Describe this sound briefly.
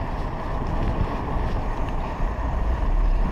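Wind and road noise on a chest-mounted action camera while riding a bicycle on a paved road.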